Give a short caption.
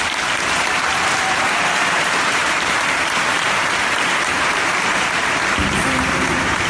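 A congregation applauding.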